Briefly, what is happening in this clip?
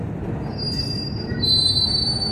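Double-stack container freight train rolling past: a steady rumble of steel wheels on rail.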